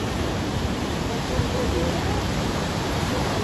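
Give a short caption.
Steady rush of surf washing over the shallows, with wind on the microphone, and faint voices in the background.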